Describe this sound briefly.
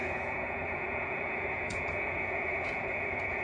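Steady hiss of an Icom IC-7300 receiver on sideband with no signal coming in, cut off sharply above like a narrow sideband filter, easing slightly in level.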